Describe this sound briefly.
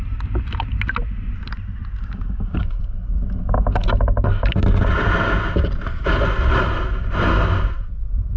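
Muffled water sound heard through a GoPro Hero 8 Black submerged in a shallow tide pool.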